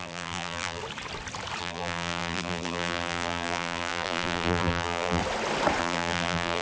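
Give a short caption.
Kayak moving down a shallow river: water running and splashing around the hull and over a rocky riffle, with wind on the microphone.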